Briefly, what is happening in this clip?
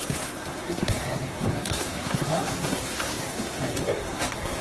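Several people pushing through dense brush on a steep slope: crackling of branches and leaves and scattered footsteps, with low voices talking in two short stretches.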